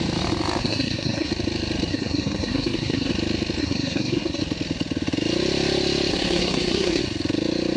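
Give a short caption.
Dirt bike engine running under way on a trail, heard from a camera mounted on the bike, its note rising and falling with the throttle.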